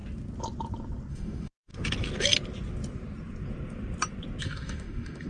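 Sake poured from a small glass bottle into a small glass, the pour trickling and gurgling, loudest between about one and a half and two and a half seconds in. Scattered crackles of a wood fire.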